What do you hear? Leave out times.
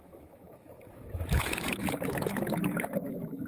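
Scuba regulator breathing heard underwater.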